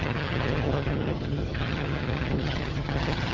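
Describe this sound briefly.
Yeti SB165 full-suspension mountain bike ridden fast down a dusty, rocky dirt trail: wind rushing over the camera microphone and tyres rumbling over the ground, with frequent short knocks and rattles from the bike over bumps and roots.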